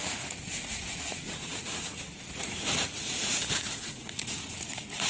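Perlite granules poured from a plastic bag onto potting soil: a steady light hiss of falling grains with scattered small clicks.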